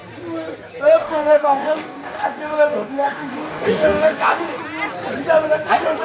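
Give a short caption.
Several voices talking over one another: crowd chatter.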